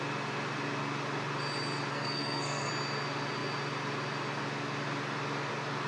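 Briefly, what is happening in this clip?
Steady hiss and low hum in a quiet pause.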